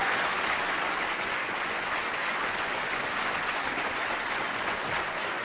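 Theatre audience applauding steadily at the end of a stand-up comedy sketch.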